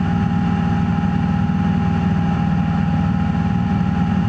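Cessna 172's piston engine and propeller running steadily in cruise flight, heard from inside the cockpit as a constant, even drone.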